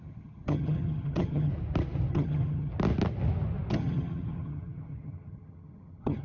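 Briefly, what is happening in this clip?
Aerial fireworks shells bursting in the sky as a run of sharp bangs. A single report comes first.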